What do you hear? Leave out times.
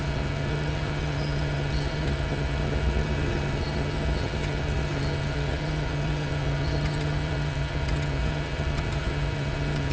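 Steady electrical mains hum with a buzz of many unchanging tones.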